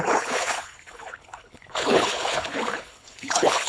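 Water splashing in three short bursts as a pike thrashes in a landing net and is lifted out of the lake.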